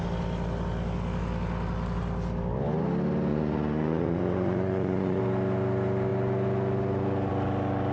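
Paramotor engine driving an air boat's propeller, fitted with an added air cleaner. It runs at a steady note, then is throttled up about three seconds in: the pitch rises over the next two seconds and holds at a higher steady note as the boat gets under way.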